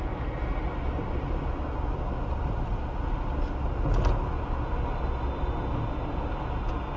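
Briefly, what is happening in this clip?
Steady road and engine noise inside a moving car, mostly a low rumble.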